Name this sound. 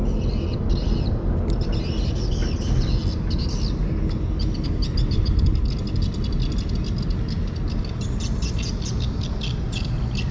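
birds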